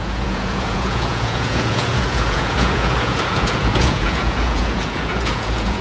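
Street traffic: a large vehicle's engine running low and steady close by, growing louder toward the end and then fading.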